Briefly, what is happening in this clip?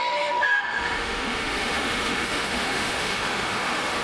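The steam whistle of LNER Peppercorn A1 Pacific 60163 Tornado blowing two long blasts as the locomotive approaches at speed.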